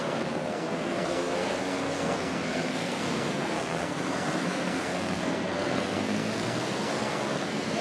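Several flat-track racing motorcycles at full race pace, their overlapping engine notes rising and falling as the bikes power through the turn and down the straight.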